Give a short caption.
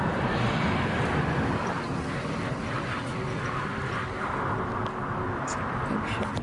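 Steady road noise of traffic going by outside a car stopped at the roadside.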